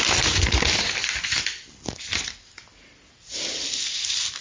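Pages of a paper promotional flyer being turned and rustled. The rustle is loudest for the first second and a half, followed by two short crackles and a softer rustle near the end.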